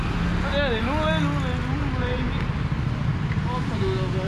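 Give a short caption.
Town street traffic noise.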